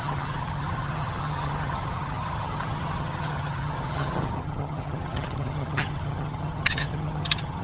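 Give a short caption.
A ratchet strap being worked on a flatbed trailer.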